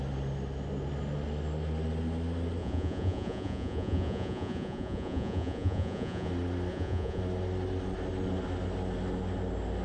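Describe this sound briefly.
DHC-6-300 Twin Otter floatplane's PT6A turboprop engines and propellers running at taxi power on the water: a steady propeller drone with a thin high turbine whine.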